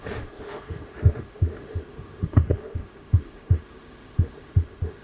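Irregular dull low thumps, about a dozen, from a computer mouse and keyboard being worked on the desk and knocking through into the microphone, over a faint steady hum.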